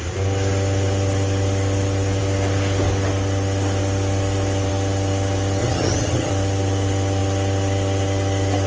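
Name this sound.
machine spindle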